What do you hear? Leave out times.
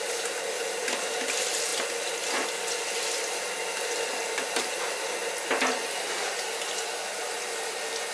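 Steady rush of running water with a steady hum beneath it and a few clanks.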